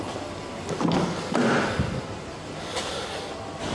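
Rear door of a 2006 Mercedes-Benz E280 being opened: two sharp clicks of the handle and latch about half a second apart, a little over a second in, then a lighter knock.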